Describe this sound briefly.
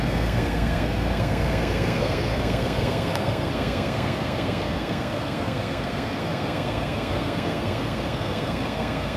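Armstrong Air central air-conditioner outdoor condenser unit running: a steady whoosh of air through the condenser fan with a constant low hum underneath.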